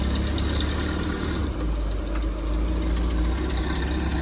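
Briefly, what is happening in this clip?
Vehicle engine idling steadily at low speed, a low rumble with small rises and falls in level as it is eased back and forth.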